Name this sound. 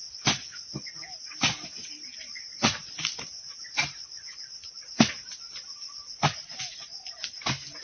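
chisel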